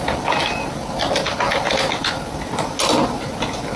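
Computer keyboard being typed on: faint, irregular keystrokes, with one louder keystroke about three seconds in.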